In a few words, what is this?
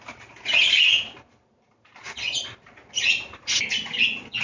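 budgie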